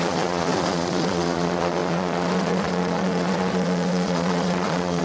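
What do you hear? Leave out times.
Airboat's engine and air propeller running steadily at speed with a loud, even hum.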